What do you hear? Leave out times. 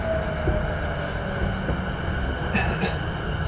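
Interior running sound of a JR East E233-6000 series electric train slowing for a station: the motor and inverter whine falls in pitch as the train brakes, over a steady rumble of wheels on rail. Two sharp clicks come through.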